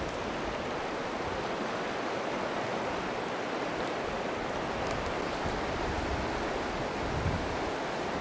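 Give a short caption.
River water running steadily over a stony bed: an even, unbroken rushing hiss.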